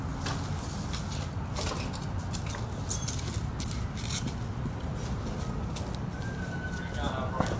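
Footsteps and debris clattering on wood and sheet-metal rubble: scattered short clicks and knocks over a steady low rumble, with faint voices in the background.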